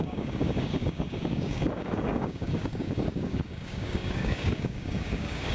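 Street traffic noise: a dense rumble of passing vehicles, with wind buffeting the microphone.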